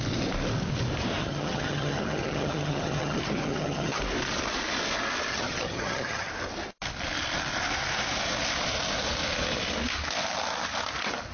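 Skateboard wheels rolling on concrete, a steady gritty rumble, with a couple of sharp clacks from the board. The sound cuts out for a moment about six and a half seconds in, then the rolling resumes.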